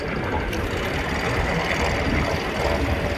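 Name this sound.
engine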